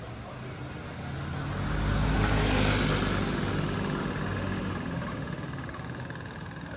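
Motor scooter passing close by, its small engine growing louder over about two seconds, then fading as it rides away down the street.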